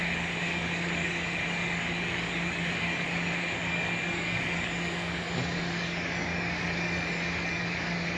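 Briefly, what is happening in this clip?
Toronto Rocket subway train approaching through the tunnel toward the platform: a steady rushing rumble over a constant hum.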